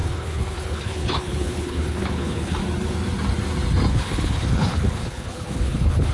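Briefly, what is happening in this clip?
Komatsu bulldozer's diesel engine running steadily, with a few short sharp noises over it.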